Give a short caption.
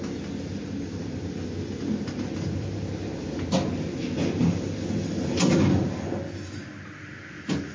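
Passenger lift running with a steady low hum.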